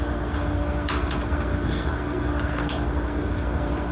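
A few light clicks and taps from kitchen utensils being handled, over a steady low hum.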